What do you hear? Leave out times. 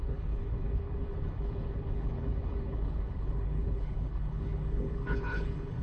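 A car driving through town traffic: steady engine and road rumble.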